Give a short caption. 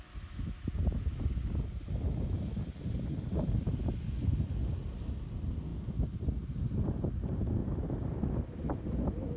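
Wind buffeting the microphone in uneven gusts.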